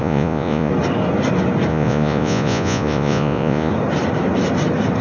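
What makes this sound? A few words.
painting tool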